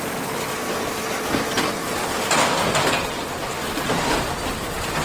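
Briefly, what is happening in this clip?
Tractor pulling a large square baler through wheat straw.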